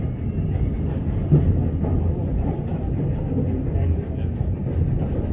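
Steam-hauled passenger train running along the line, heard from aboard: a steady rumble of coach wheels on the rails, with a single knock about one and a half seconds in.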